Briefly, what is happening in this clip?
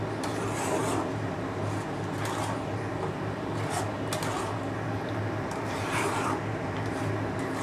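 Flat spatula stirring and scraping boiled soybean paste around a non-stick pan as it cooks down.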